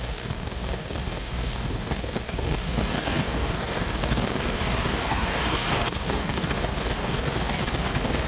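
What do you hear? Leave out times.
Sound-design soundscape: a loud, dense rumbling noise that runs on steadily.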